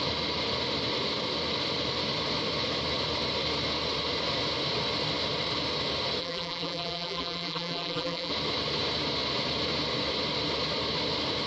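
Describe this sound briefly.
Cabin noise of a Yak-42 airliner in flight: the steady rush of its three Lotarev D-36 turbofans, with a high turbine whistle over it, heard from a seat inside the cabin.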